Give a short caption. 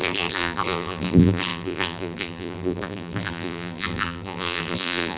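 Close-miked wet mouth sounds of eating saucy oxtails off the bone by hand: irregular smacks, clicks and chewing, some sharper and louder than others.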